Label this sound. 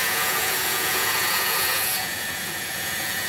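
bandsaw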